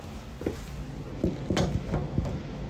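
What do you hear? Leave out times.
Knocks, thumps and rustling from a phone being handled and set down to film.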